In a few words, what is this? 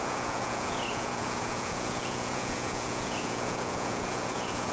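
outdoor ambience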